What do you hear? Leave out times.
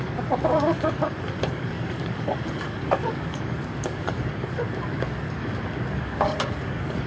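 A flock of chickens clucking now and then.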